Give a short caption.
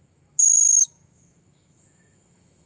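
Blue-crowned hanging parrot (serindit) giving short, sharp, very high-pitched shrill calls, the calls it uses to challenge a rival.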